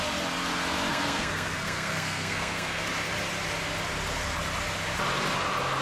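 Chevrolet Silverado pickup engine held at high revs while its rear tyre spins in the grass in a smoky burnout. The engine note steps in pitch about a second in and again about four and a half seconds in.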